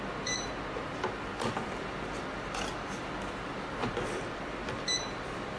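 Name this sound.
induction sealer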